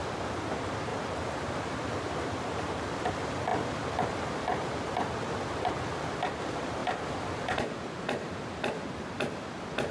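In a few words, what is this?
hammering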